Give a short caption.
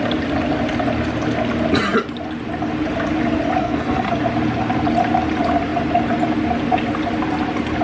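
Water pouring from a plastic pitcher into a clear plastic tumbler in a steady stream.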